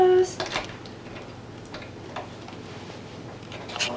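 Small clicks and taps of fabric and pins being handled and set in place at a home sewing machine before stitching, with a short falling vocal sound near the start.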